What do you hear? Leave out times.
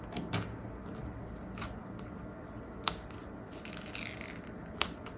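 Masking tape being peeled off paper.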